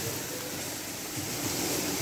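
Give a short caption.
Artificial waves in a wave pool washing and splashing, a steady surging rush of water, with a low steady hum underneath.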